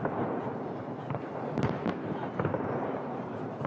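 Aerial fireworks bursting: a continuous dense crackle with several sharp bangs, the loudest a quick cluster about two seconds in and another right at the end.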